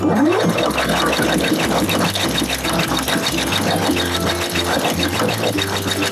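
Home sewing machine running at a steady speed, its needle stitching a straight seam through two layers of fabric with a fast, even ticking.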